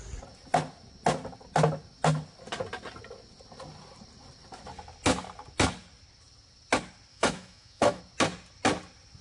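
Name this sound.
hand tool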